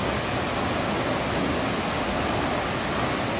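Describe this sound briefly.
Large waterfall swollen with muddy floodwater, pouring heavily in a steady, loud rush of water.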